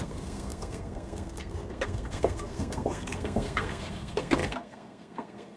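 Hand screwdriver driving screws through metal side brackets into wooden cabinet supports: faint, irregular small clicks and scrapes. The low background hum cuts out abruptly about three-quarters of the way through.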